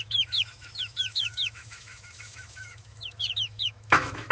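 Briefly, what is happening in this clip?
Young chickens peeping and clucking, in quick runs of short rising chirps with some lower calls.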